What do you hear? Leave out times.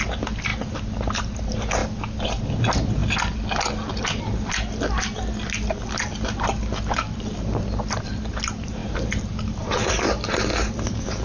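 Close-miked eating of panta bhat by hand: fingers mixing the wet rice in its water and mouthfuls being chewed, with many small crisp clicks and crunches scattered throughout over a steady low hum.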